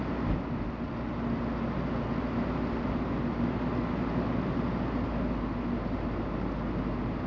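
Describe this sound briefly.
Car heard from inside the cabin: a steady hiss while it waits at a red light.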